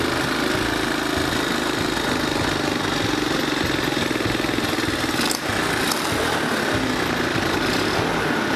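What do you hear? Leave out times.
Honda ATV's single-cylinder four-stroke engine running steadily after starting.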